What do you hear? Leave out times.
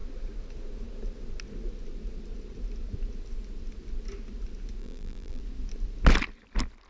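Dapiran Saber 90 band-powered speargun fired underwater: one very loud sharp crack.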